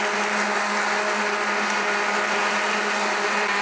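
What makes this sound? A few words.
blender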